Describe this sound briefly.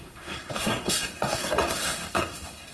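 Miniature schnauzer in socks tussling with an empty cardboard ice-cream bar box on a wooden floor: scattered knocks, scrapes and rustles of the cardboard being pawed, bitten and pushed about.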